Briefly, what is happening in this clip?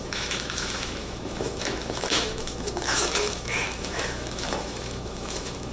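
Plastic shrink-wrap film being cut and peeled off a cardboard product box: faint crinkling and rustling.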